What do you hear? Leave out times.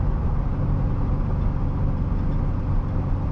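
Turbocharged 1700 cc air-cooled VW Beetle flat-four running at a steady highway cruise, heard from inside the cabin along with tyre and road noise. The engine note holds steady, with no revving or gear change.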